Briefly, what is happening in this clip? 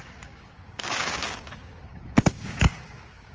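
Aerial fireworks shells bursting in a display: sharp bangs.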